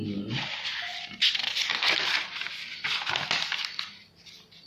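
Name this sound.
paper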